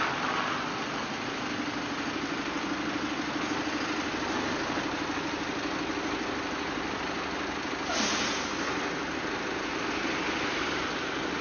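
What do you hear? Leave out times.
Road traffic at a junction: motor vehicles running past and idling.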